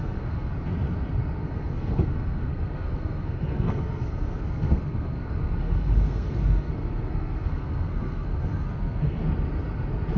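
Low, steady rumble of a vehicle's engine and road noise heard from inside the cabin while it creeps along in slow traffic, with a deeper swell about six seconds in.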